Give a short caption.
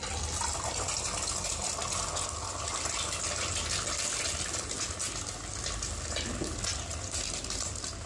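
Eggs frying in hot oil in a wok.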